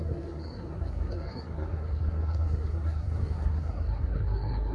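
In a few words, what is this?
bird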